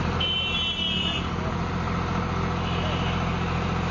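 Swaraj 735 FE tractor's three-cylinder diesel engine running steadily while its hydraulics raise the tipping trailer to dump the load. A brief high-pitched whine sounds about half a second in, and fainter again about three seconds in.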